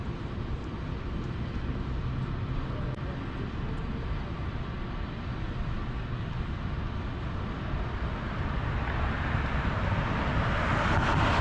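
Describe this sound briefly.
City street traffic: a steady rumble of passing vehicles.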